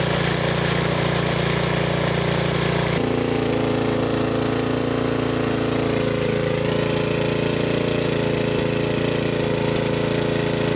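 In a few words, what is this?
small engine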